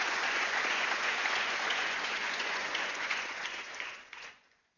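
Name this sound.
applause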